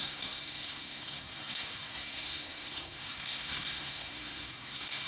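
Venom hexapod robot walking on carpet: its leg servos whir faintly over a steady low hum, with scattered light clicks from the moving legs.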